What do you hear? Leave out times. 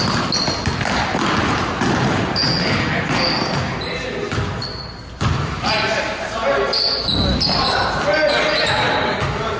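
Basketballs bouncing on a gym floor in quick repeated strikes during a game, with sneakers squeaking and voices calling out, all echoing in a large hall.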